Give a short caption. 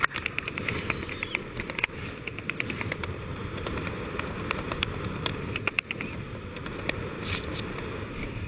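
Wind buffeting an action camera's microphone as a parachutist descends under an open canopy.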